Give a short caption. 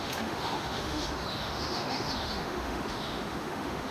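Eurasian tree sparrows chirping at a seed dish.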